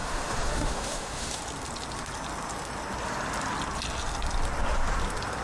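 Hot peanut oil sizzling in a small frying pan on a portable camp stove: a steady crackling hiss with a few light clicks and a low rumble underneath.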